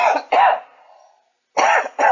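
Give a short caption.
A man coughing into his hands.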